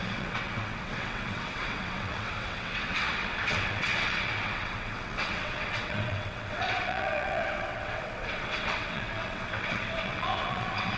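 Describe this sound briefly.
Ice hockey rink sound heard from behind the net: skates scraping on the ice and sticks clacking in short strokes over a steady low hum, with faint distant calls of players.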